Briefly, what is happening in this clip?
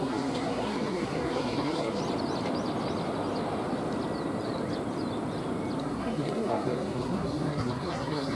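Outdoor ambience.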